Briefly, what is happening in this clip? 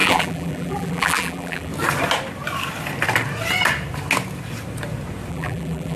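Marbles and toy vehicles rolling and clattering down a marble-run track.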